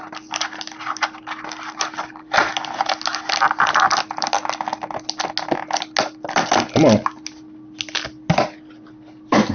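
Plastic card-pack wrapping crinkling and tearing as a box of trading cards is opened and the pack handled. A dense run of crackling fills the middle few seconds, followed by a few separate sharp crinkles, over a faint steady hum.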